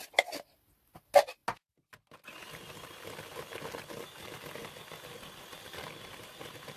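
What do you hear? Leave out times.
A few light knocks and scrapes as thick coconut milk is spooned into a plastic bowl of creamed butter and sugar.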